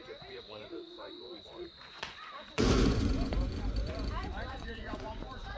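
A youth baseball batter's bat meets the ball with a single sharp click a little over two seconds in. Moments later a sudden loud rush of noise starts and fades over a couple of seconds, with shouting in it.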